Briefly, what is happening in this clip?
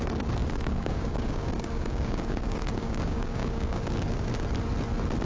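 Heavy wind noise on the microphone over the steady drone of a 2005 Suzuki GSX-R600's inline-four engine at highway speed.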